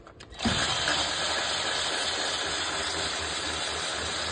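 Cordless power ratchet running steadily, starting about half a second in after a few light clicks, backing out a thermostat housing bolt on a 5.7 HEMI.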